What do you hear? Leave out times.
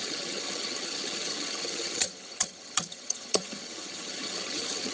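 Carbon-steel bushcraft knife (Condor Bushlore) chopping at a wooden stick laid on a log: four scattered sharp wooden knocks.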